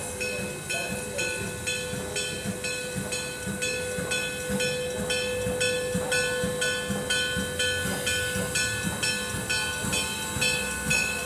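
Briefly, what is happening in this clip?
Steam locomotive No. 1702 hissing steam.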